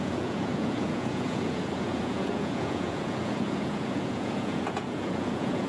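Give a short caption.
Steady roar of the Rhine Falls and rushing river water, heard from an open tour boat heading toward the falls.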